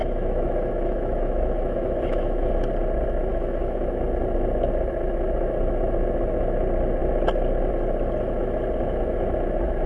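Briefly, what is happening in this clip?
A boat engine idling, heard muffled underwater through a camera housing: a steady hum with water noise, broken by a few sharp clicks.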